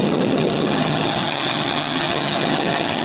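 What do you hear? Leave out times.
Scania hooklift truck's engine running under load, driving the hydraulic hook arm as it pulls a steel container up onto the truck bed.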